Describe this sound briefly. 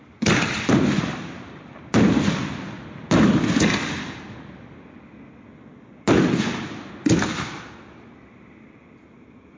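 Aerial firework shells bursting.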